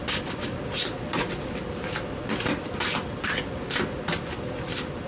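A deck of tarot cards being shuffled by hand: a quiet run of irregular sharp card snaps and flicks, about two a second.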